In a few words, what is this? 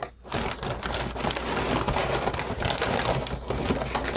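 packing paper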